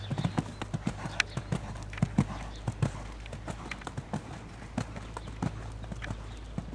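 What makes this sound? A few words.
horse hooves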